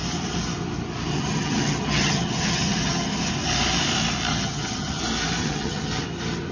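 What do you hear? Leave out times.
Whisper Wash 19-inch Classic surface cleaner, its four-tip spray bar spinning under the hood, giving a steady hiss as the high-pressure jets scour wet concrete.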